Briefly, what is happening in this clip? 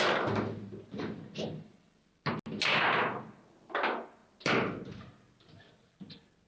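Foosball match in play: irregular sharp knocks and clacks as the ball is struck by the rod figures and bangs around the table, coming in quick clusters with short gaps.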